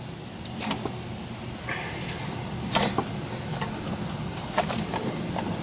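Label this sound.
handling noise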